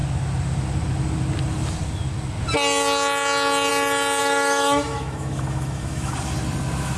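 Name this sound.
train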